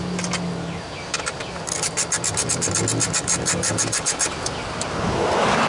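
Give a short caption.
Ratchet wrench clicking in quick, even runs as the air box bolts are loosened.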